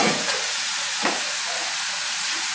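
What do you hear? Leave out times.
Onion paste dropped into hot mustard oil starts frying with a sudden loud sizzle that slowly dies down. A spatula stirs it.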